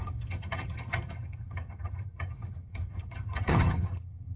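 Small plastic clicks and rattles of wire-harness plugs being wiggled and pulled off the spade terminals of the relays on a microwave oven's control board, with one much louder clack near the end.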